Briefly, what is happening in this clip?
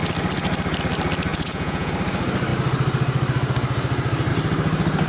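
Yamaha Cygnus X125 (SE44J) scooter's single-cylinder four-stroke engine idling steadily through an aftermarket Beams muffler.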